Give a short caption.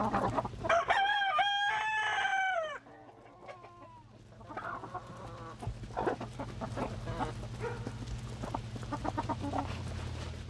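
A flock of chickens clucking and calling.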